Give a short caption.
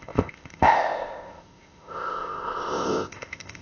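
A man noisily sipping coffee from a mug, with breathy slurps and breaths between the sips.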